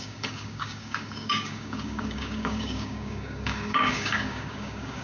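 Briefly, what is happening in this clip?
Wooden rolling pin flattening dough on a wooden cutting board.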